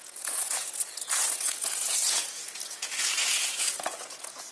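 Clear plastic shrink wrap being peeled off a DVD case and crinkling in the hands, in irregular bursts that die down near the end.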